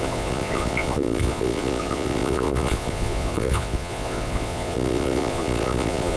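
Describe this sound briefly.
Water gurgling and sloshing heard through an underwater camera's housing, over a steady hiss.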